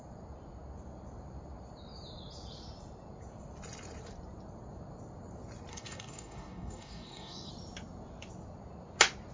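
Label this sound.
bird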